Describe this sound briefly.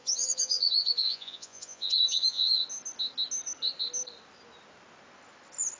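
Two small songbirds singing.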